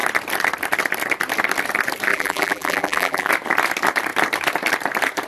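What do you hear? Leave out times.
A crowd applauding.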